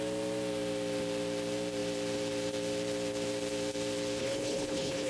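A sustained organ chord, several notes held perfectly steady, that comes in abruptly a moment after the start, over loud hiss from VHS tape playback.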